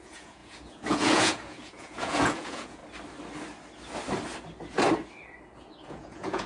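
A bag being picked up and handled: a few short rustles and bumps, the loudest about a second in and another sharp one around five seconds in.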